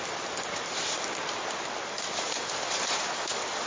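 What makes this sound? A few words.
whispering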